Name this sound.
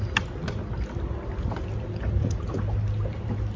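trolling motor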